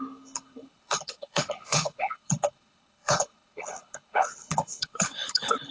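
Computer keyboard typing, heard as irregular clicks through a video-call microphone and coming faster in the second half. A brief low hum sounds about half a second in.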